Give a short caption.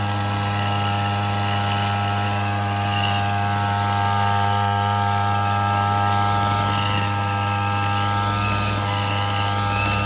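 A small motor running at a steady pitch.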